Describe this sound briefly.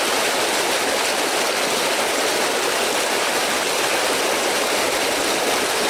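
Steady, even rushing noise like wind or running water.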